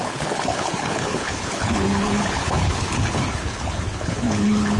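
Sea water washing and trickling among rocks on the shore, a steady soft hiss. A short low hum, like a voice, comes twice, about 1.5 and 4.5 seconds in.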